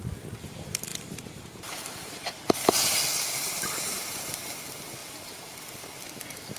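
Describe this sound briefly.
Wet crushed castor seed mash going into a clay pot set over a fire.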